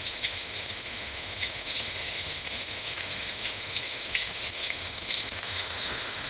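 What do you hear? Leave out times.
Onion bhajis deep-frying in hot oil: a steady hiss of sizzling with small crackles.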